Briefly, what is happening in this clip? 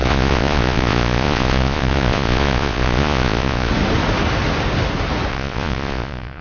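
A video's soundtrack played over the room's loudspeakers.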